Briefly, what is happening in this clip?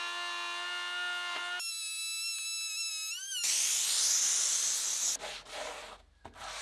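Palm router running with a steady whine.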